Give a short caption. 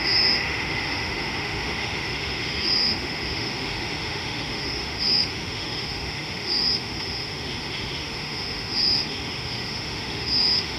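Insects calling.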